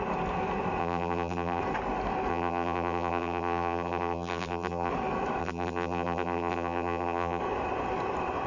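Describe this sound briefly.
Model train running on O27 track, heard up close from on board: a steady whine of the electric motor and gears over a rumbling hum, with a few faint clicks from the track.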